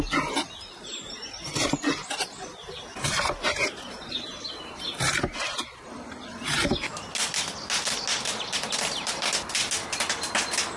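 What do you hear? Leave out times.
Kitchen knife chopping garlic cloves and green peppers on a wooden cutting board, each cut a sharp knock of the blade on the wood.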